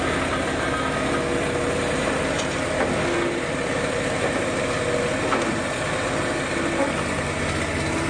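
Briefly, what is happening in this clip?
New Holland skid steer's diesel engine running steadily as the machine drives up to a pallet of bricks and lifts it on its pallet forks.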